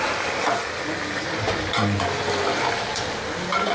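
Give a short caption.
Pork with tomato and onion sizzling in an aluminium pressure cooker as a metal spatula stirs it. The spatula clicks and scrapes against the pot many times over a steady frying sizzle.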